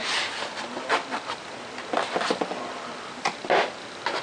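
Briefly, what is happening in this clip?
Handling noise from a foam-board model airframe: light rustling and scattered small taps and clicks.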